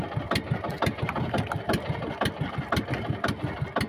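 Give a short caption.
Small engine of a motorized fishing boat running steadily, a rapid, even putter of firing pulses.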